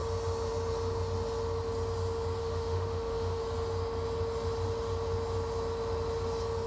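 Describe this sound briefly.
Laser cutter running while it cuts a wooden sheet: a steady mechanical drone with one strong, constant mid-pitched hum over a low rumble.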